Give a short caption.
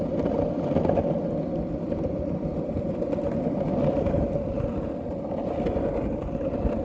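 Longboard's urethane wheels rolling over rough, cracked asphalt.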